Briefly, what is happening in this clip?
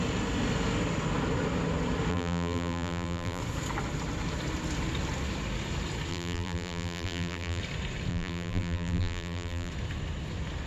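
Diesel engine of a heavily loaded multi-axle lorry running steadily as it passes close by, with tyre and road noise.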